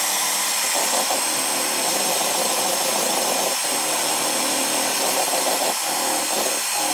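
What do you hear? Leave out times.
Electric hand mixer running steadily, its beaters whipping liquid cream in a stainless steel bowl as it thickens.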